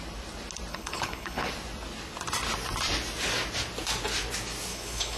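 Handheld camcorder handling noise: scattered soft clicks and rustles as the camera is moved about, over a low steady hum.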